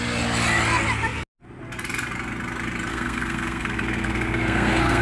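Road vehicle engines running past: a motor scooter early on, then, after a brief cut-out about one and a half seconds in, a loaded cargo truck and a motorcycle approaching, their engine sound growing steadily louder.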